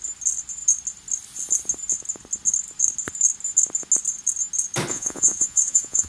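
A steady high-pitched chirping that pulses several times a second, with faint light ticks and a single short thump about four and a half seconds in.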